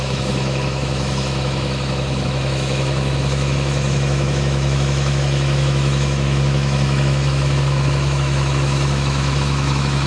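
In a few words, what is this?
diesel locomotive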